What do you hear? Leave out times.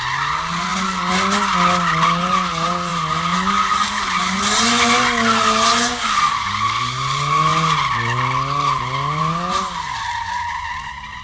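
Car drifting.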